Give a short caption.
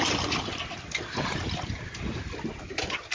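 Water sloshing and lapping against the hull of a small boat, with a few scattered light clicks.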